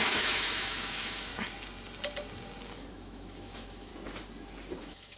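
Small Korean green onions stir-frying in a hot pan: a loud sizzle at the start that fades away over about three seconds, with a few light clicks during the quieter part.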